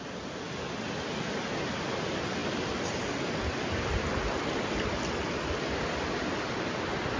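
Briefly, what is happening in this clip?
Ocean surf washing in over a shallow sandy beach at the water's edge.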